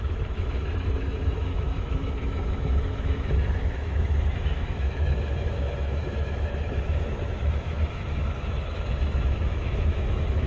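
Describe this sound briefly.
HO scale model freight train running on the layout's track.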